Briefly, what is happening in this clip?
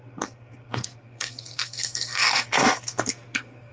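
Chrome trading cards and crinkly plastic being handled.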